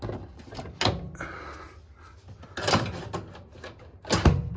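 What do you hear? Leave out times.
Plastic clicks and knocks as a washing machine's lower access panel is slid along its rails and snapped back into place. About ten separate sharp taps.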